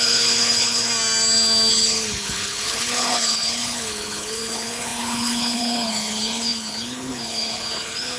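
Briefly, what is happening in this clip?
Radio-controlled Yak-55M aerobatic model plane's motor and propeller whining past in flight, the pitch rising and falling again and again with throttle changes.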